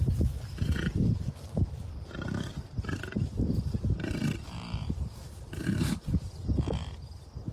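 Wind buffeting the microphone in irregular gusts, making a low, uneven rumble.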